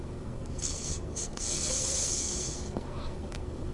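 A long draw on an e-cigarette: a soft, steady hiss of air pulled through the device starts about a second in and lasts about two seconds. Near the end the vapour is breathed out.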